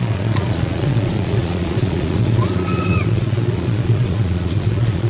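A long-tailed macaque gives a single coo about halfway through: a clear, whistle-like note that rises at the start, holds level for about half a second, then drops. It sounds over a steady low rumble.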